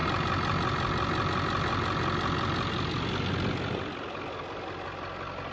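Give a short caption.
Ford Power Stroke turbo-diesel V8 idling with its stock high-pressure oil crossover lines, with the diesel knock at idle.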